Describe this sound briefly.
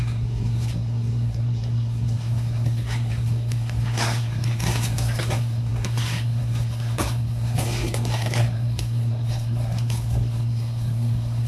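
A steady low hum.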